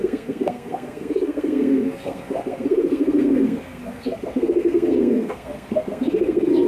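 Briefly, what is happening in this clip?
Dove cooing.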